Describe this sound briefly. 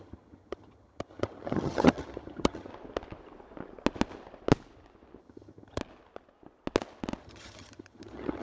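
Fireworks going off over a town: many sharp bangs at irregular intervals, with several denser spells where the bangs and bursts run together.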